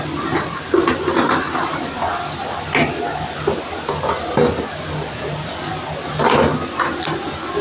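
Scattered knocks and clatters of metal kitchenware being handled: an aluminium pressure cooker pot, a spoon and a steel bowl. The loudest is a clatter about six seconds in, followed at once by a single sharp, ringing metallic click.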